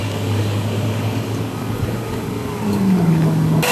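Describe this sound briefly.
Electric motor and propeller of the eLazair ultralight seaplane running as it taxis on the water.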